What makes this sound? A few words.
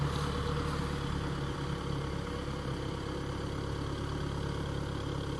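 car engine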